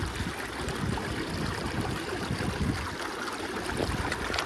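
Shallow creek running over rocks: a steady wash of flowing water.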